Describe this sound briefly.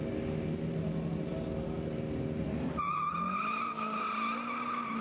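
A diesel pickup truck and a car idle at the drag-strip start line.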